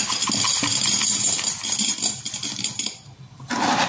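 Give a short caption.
Dry cat kibble scooped with a plastic cup and poured into a dish and a steel bowl.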